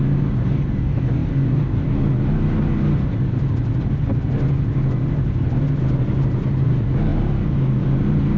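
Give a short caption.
A UTV's engine running steadily while driving along a dirt trail, heard from on board. Its low note holds an even pitch with only slight rises and falls.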